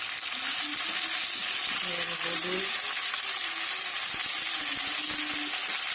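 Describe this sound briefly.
Chopped tomatoes, onions and green chillies sizzling in hot oil in a steel wok, stirred with a metal spatula.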